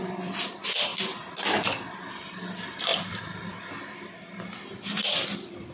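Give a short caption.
Kitchen knife cutting raw potatoes into chunks on a stone countertop.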